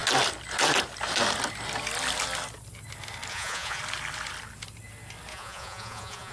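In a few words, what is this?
rc boat propeller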